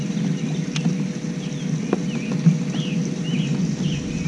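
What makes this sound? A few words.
wind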